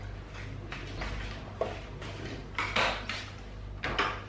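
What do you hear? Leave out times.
Wooden spoon stirring a thick flour-and-vegetable batter in a plastic mixing bowl, with irregular knocks and scrapes against the bowl.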